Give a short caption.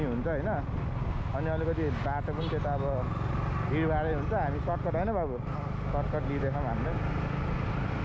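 Motorcycle being ridden at steady speed, its engine and road noise making a continuous low rumble.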